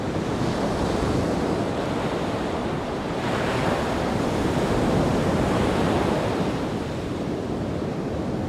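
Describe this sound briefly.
Sea surf breaking and washing up a beach.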